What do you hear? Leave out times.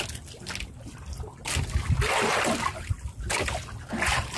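Seawater sloshing and splashing against the side of a small wooden outrigger boat in irregular surges.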